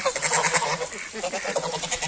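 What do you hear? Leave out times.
Farmyard poultry calling faintly: a run of short, repeated low calls from the mixed flock of chickens, ducks and geese.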